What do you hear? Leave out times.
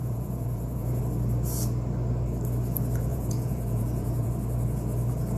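A coloured pencil lightly shading on paper: a faint, soft scratching, over a steady low hum.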